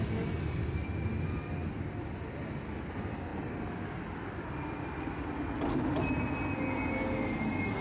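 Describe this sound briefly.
Double-deck regional electric train passing over a level crossing.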